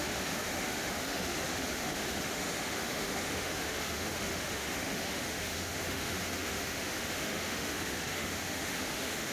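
Steady rush of a flood-swollen, muddy river pouring over a weir in rapids.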